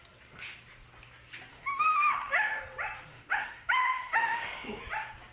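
Pocket bully puppy giving a quick series of about seven high-pitched yapping barks, starting about two seconds in, while tugging at a rope in play.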